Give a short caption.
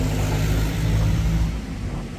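A motor vehicle's engine passing by.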